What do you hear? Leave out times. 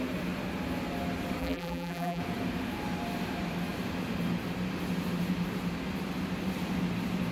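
A Seoul Subway Line 7 train pulls into the station behind the platform screen doors and comes to a stop, with a steady low electrical hum that grows louder as it draws alongside.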